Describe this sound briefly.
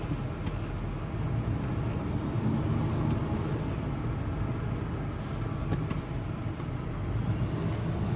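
Steady low rumble of a car's engine and road noise, heard from inside the cabin as the car moves slowly along.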